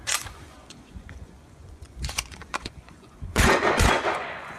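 Two loud shotgun blasts about half a second apart near the end, the second trailing off over about a second. They are preceded by a few fainter sharp cracks.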